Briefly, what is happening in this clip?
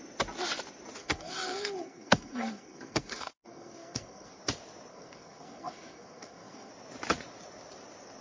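Machete chopping into a banana stem.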